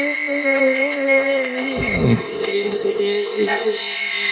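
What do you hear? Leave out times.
Unaccompanied male singing of a Turkish Islamic hymn (ilahi): one long held note, a brief low thud.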